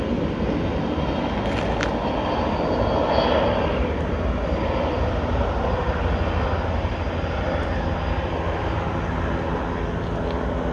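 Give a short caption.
Bell 206 helicopter in flight, its turbine and two-blade main rotor making a steady running sound.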